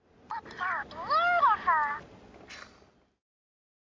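A high-pitched wordless vocal call whose pitch rises and falls over about two seconds, followed by a short hiss.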